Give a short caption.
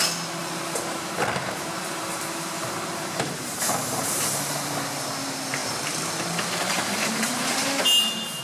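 Rear-loader garbage truck's engine and hydraulic bin lifter running with a steady hum while a wheelie bin is lifted and tipped into the hopper, with scattered clanks and knocks and a few brief high squeals. Later the engine note rises as the truck pulls away.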